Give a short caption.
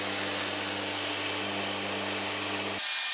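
Festool electric sander running against a plywood edge, with a steady hum.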